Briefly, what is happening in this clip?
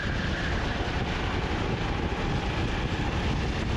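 Sodi SR4 rental kart's 390cc single-cylinder four-stroke engine running hard at race pace, steady and loud.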